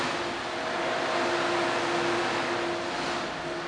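Train noise: a steady rush with a low electrical hum, fading away near the end.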